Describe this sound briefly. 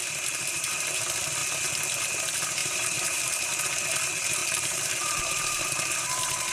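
Night ambience in vegetation.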